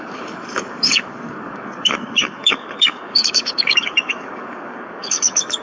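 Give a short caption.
Bald eagles calling at the nest as the mate arrives.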